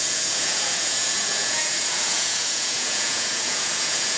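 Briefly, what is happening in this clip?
A steady, even hiss, strongest in the high range, with no distinct knocks or tones.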